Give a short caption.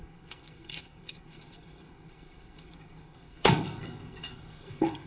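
Handling sounds on a table: a few light clicks.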